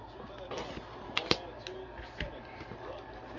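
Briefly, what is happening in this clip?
Cardboard card box handled and its flap pried open: scattered taps, clicks and scrapes of cardboard under the fingers.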